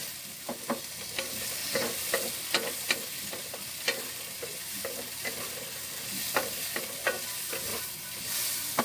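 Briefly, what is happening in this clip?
Carrot strips and other vegetables stir-fried in hot oil in an aluminium wok: a steady sizzle with frequent, irregular scrapes and taps of a wooden spatula against the wok.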